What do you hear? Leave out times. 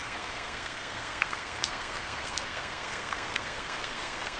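Continuous gentle rain: a faint, steady hiss with scattered drop ticks.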